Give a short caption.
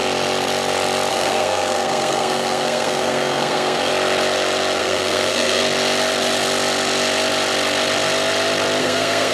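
Front-engine nitro slingshot dragster's engine running on at a steady high rev while the crashed car sits in a cloud of smoke pouring from its rear wheels.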